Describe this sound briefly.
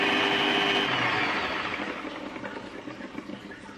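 Electric stand mixer with a wire whisk switched on to whip cream.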